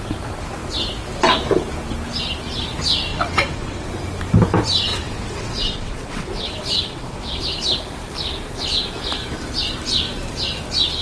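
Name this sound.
bird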